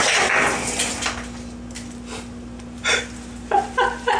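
Rustling and handling noise at first, then after a short lull a man laughing in short, quick bursts.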